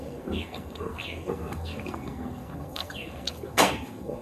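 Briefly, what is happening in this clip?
Close-up chewing and wet mouth sounds of someone eating rice and sauced fish by hand, with many short smacks and clicks.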